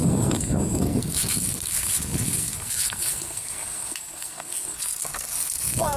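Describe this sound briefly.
Steady high-pitched chirping of grasshoppers, under irregular rustling and footsteps of a child moving through long grass.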